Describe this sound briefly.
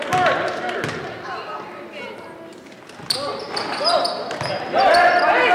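A basketball bouncing on a hardwood gym floor, with sharp repeated thuds, amid the chatter of spectators and players echoing in the gymnasium.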